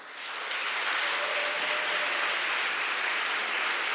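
Audience applauding, building up over the first half-second and then holding steady.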